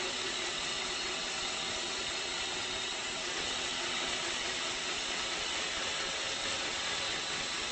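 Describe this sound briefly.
Homemade electric-motor bandsaw sawmill running steadily, its Wood-Mizer 1.25-inch band blade cutting lengthwise through a log as the saw head is pushed along the track.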